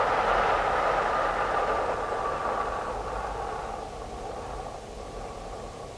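A long, slow exhale through the mouth, a soft breathy hiss that fades gradually over about five seconds: the eight-count out-breath of a paced breathing exercise.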